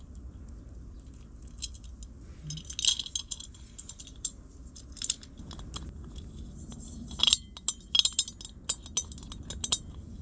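Scattered light metallic clinks and taps of cookware being put together: a pot lid, its knob and screw worked with a small multi-tool screwdriver. The clinks come irregularly, with a louder cluster about seven and a half seconds in.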